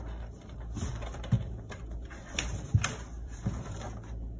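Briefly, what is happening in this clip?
Cats shifting and rolling about, faint.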